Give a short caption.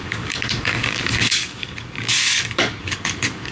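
A sheet of paper rustling and crinkling as it is folded by hand, with short scratchy scrapes as fingertips press along the creases.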